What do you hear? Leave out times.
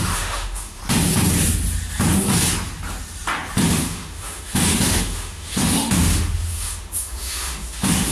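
Boxing gloves punching a heavy bag in combinations.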